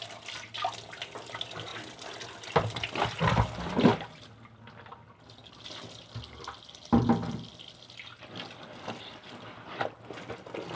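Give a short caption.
Water sloshing and splashing in irregular bursts as laundry is washed in it.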